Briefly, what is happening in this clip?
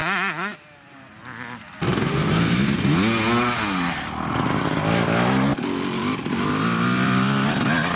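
Off-road motorcycle engines revving hard as dirt bikes power one after another through a loose dirt corner, the pitch rising and falling with each pass.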